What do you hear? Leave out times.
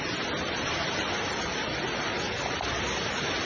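Steady rush of floodwater flowing along a street. After a short break, a louder, steady rush of floodwater pouring over a wall in several cascades.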